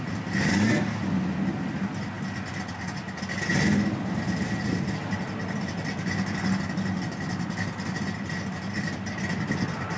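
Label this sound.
car engine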